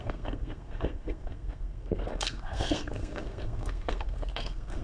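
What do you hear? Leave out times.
Close-up mouth sounds of someone chewing udon noodles and oden, with many small wet clicks.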